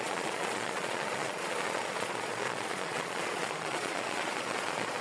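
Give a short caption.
Heavy rain falling on lake water and a muddy bank, a steady even hiss.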